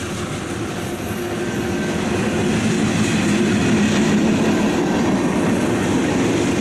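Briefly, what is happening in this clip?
Freight train cars rolling past on the rails.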